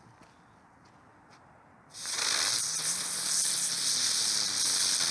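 Weco 'Dicke Brummer' ground spinner catching about one and a half seconds in: a loud spraying hiss of sparks with a low hum that rises in pitch and then slowly sinks as it spins.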